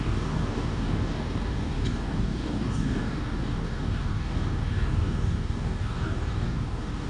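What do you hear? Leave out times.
Helicopter in flight heard from inside the cabin: a steady deep rumble of engine and rotor, with a faint steady whine above it.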